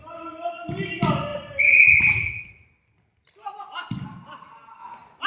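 A referee's whistle gives one short, shrill blast about one and a half seconds in, stopping play. It comes among shouting voices and thuds of a futsal ball on the hard hall floor, and the sound echoes in the large hall.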